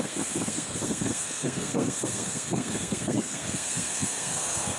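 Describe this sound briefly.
Steam hissing steadily from the standing SMC1 'Coffee Pot' steam motor coach, with irregular low thumps throughout.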